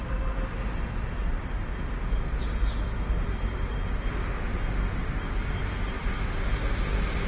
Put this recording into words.
Traffic Sound, Bell sounds, Riding a bicycle bell sounds are everywhere to pick up messages can be recovered, Binaural recording, Zoom H6+ Soundman OKM II